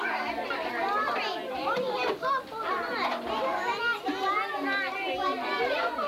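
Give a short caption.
Many young children talking and calling out at once, a continuous overlapping chatter of high voices with no single speaker standing out.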